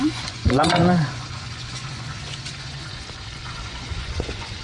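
A voice says "lemon" once, followed by a faint steady low hum for a couple of seconds and a quiet background with one light click.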